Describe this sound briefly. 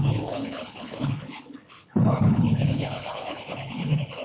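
Pencil lead scratching on paper in short drawing and shading strokes.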